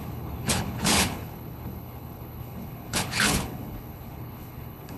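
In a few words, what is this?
cordless drill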